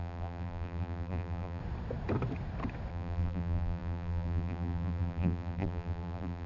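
Native Slayer Propel 10 pedal kayak moving on the water: a steady low rush of wind on the microphone and water against the hull, with a few light knocks about two and a half and five and a half seconds in.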